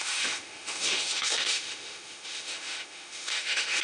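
Paper pages of a paperback colouring book being handled and turned by hand: soft rustling, with louder swishes of the page about one and a half seconds in and near the end.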